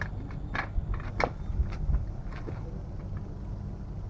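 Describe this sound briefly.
Metal parts of a Goodyear 2-ton hydraulic trolley jack being handled as its handle is fitted into the socket: scattered clicks and knocks.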